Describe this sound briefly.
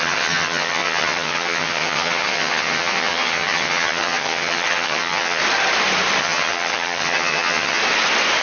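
Audience applauding steadily without a break.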